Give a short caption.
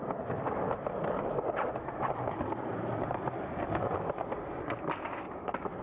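Skateboard wheels rolling on concrete with a continuous rough rumble, broken now and then by sharp clacks of boards hitting the ground.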